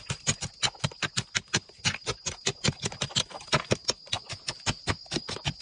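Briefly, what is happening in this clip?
A hand tool chipping and scraping at a hard wall of pebbly earth and rock.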